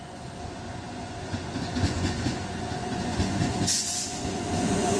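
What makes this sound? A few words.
passenger train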